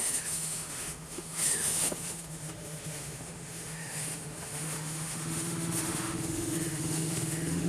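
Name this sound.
engine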